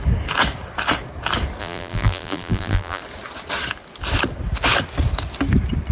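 Knife blade slicing through membrane and fat while skinning a cow's head: a series of short cutting strokes at irregular intervals, about eight.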